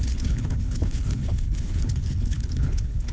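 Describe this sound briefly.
Mountain bike riding fast down a dirt singletrack: a steady, heavy low rumble of knobby tyres and wind buffeting the camera's microphone, with frequent clicks and rattles from the bike over bumps.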